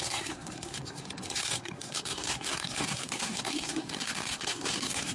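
Foil wrapper of a Panini USA baseball trading-card pack being torn open and crinkled by hand: a dense run of crackling, loudest in the middle.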